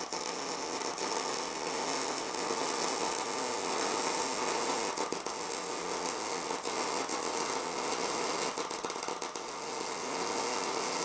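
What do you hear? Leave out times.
MIG welding arc on 1/8-inch mild steel, the Canaweld Multiprocess 201 SLM feeding 0.035-inch wire under mixed shielding gas at its synergic settings (284 in/min wire speed, 19 V). It is a steady, dense crackle of rapid pops that goes on without a break.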